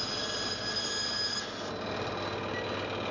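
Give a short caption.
Bandsaw with a quarter-inch blade running and cutting a taped stack of thin timber strips along a curved line. It is a steady whine of several held tones that changes character a few times during the cut.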